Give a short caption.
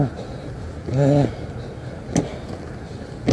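Young men's grunts and short yells during backyard wrestling.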